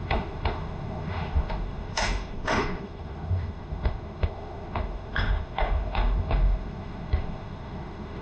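Irregular sharp metallic clicks and taps of parts being handled on a Subaru 2.5L single-cam cylinder head, about fifteen in all, the loudest pair about two and a half seconds in.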